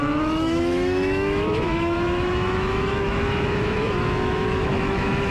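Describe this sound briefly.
Kawasaki ZX-10R's inline-four engine revved while standing, about nine quick throttle blips, each rising and falling in pitch. After a cut, the bike is ridden flat out.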